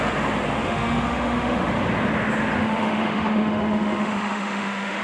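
Steady motorway traffic noise: the rush of tyres and engines from passing cars and lorries, with a steady hum. A deep low rumble drops away about halfway through, while the rush goes on.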